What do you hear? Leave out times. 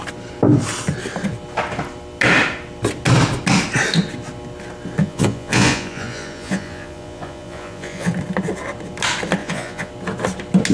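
Hands pressing and knocking a new plastic windshield cowl on a BMW E36 M3 down onto its push-in fasteners: irregular clusters of thunks and taps, a few very sharp, as the clips are worked into their holes.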